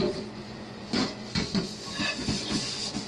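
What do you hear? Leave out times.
A hand brush scrubbing the outside of a metal pot in a stainless steel sink.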